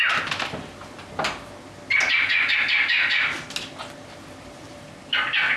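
Cockatiel chattering in three bursts of quick, clipped chirps and squawky noises. The burst in the middle is the longest, a rapid run of notes, and a shorter burst comes near the end.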